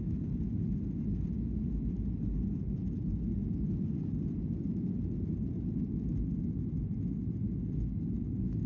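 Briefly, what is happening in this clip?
Cabin noise of a Boeing 737-800 on its takeoff roll: a steady, loud low rumble of the engines at takeoff power and the wheels running down the runway.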